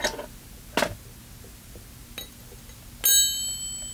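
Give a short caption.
Metal hand tools (screwdrivers, a wrench, pliers) being set down one by one on a hard floor: scattered clinks and knocks.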